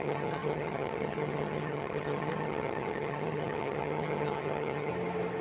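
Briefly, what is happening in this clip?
Charcoal stick extruder running, its electric motor and drive giving a steady mechanical hum with a few faint ticks scattered through it.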